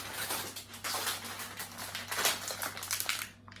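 Plastic wrapper of an ice-pole multipack crinkling and rustling as it is handled and picked up, dying away shortly before the end.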